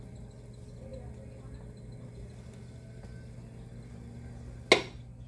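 Low steady hum of an electric pottery wheel spinning while a clay bowl's rim is smoothed with a chamois, with a single sharp click about five seconds in.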